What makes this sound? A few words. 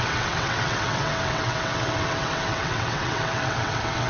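train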